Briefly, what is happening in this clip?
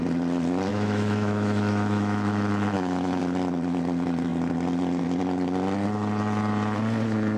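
Model pulse-jet engine running on the ground: a loud, steady buzzing drone whose pitch steps up and back down a couple of times.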